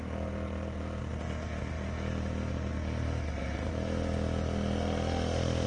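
Small dirt bike engine running at a steady pitch, growing gradually louder.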